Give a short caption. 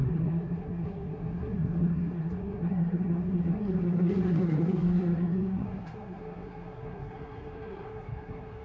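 Inside a Frankfurt VGF Type U5-50 light-rail car under way: low rolling rumble with several steady electric-motor tones.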